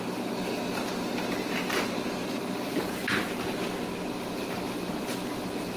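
A few short, sharp taps and scrapes over a steady low room hum, the loudest just past three seconds in: Ragdoll kittens' paws and claws on a cardboard scratcher.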